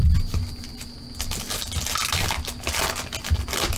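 A trading-card pack wrapper being torn open and crinkled in the hands: a soft thump near the start, then three or four crackly rips and rustles.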